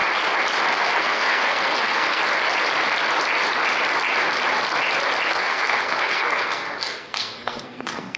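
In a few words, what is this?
audience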